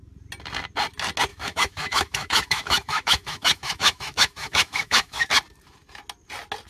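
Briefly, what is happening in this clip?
A hacksaw cutting through PVC plastic pipe in quick back-and-forth strokes, in three bouts.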